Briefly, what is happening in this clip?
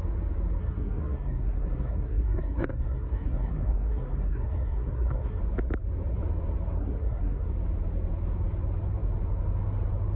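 Steady road and engine noise of a car cruising at highway speed, heard from inside the cabin, mostly a deep rumble with tyre hiss. A few brief knocks break through now and then, as from bumps or joints in the road surface.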